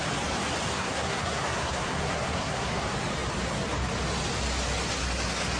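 Floodwater rushing in a steady, even roar, with a low rumble that grows stronger about three and a half seconds in.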